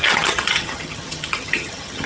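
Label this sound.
snack bag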